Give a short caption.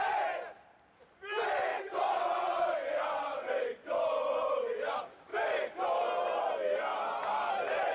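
Football team in a huddle chanting together in unison.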